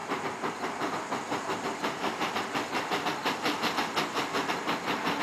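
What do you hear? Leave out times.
Steam locomotive under way with a passenger train, its exhaust beating out a steady rhythmic chuff that grows louder as it approaches.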